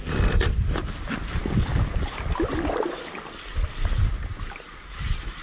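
Water lapping with wind rumbling on the microphone, and a sharp click about half a second in.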